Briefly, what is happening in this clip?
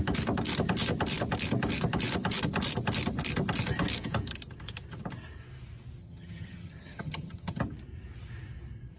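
A ratchet wrench clicking rapidly and evenly as it turns a fastener on the car's front suspension.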